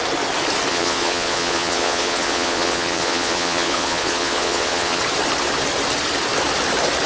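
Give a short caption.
Water cascading over a rocky waterfall into a pool: a steady, even rush of falling and flowing water that does not change.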